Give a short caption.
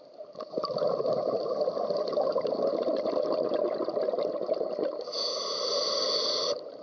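Scuba diver breathing through a regulator underwater.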